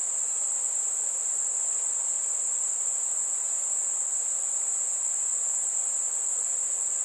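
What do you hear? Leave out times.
A steady, high-pitched chorus of crickets trilling without a break.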